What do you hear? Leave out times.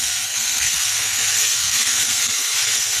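Ground turkey, zucchini and red onion sizzling in a hot skillet while being stirred with a wooden spoon: a steady frying hiss.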